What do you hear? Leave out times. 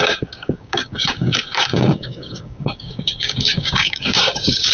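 Hands handling stepper-motor wires and plastic connectors: a run of irregular sharp clicks and rustling.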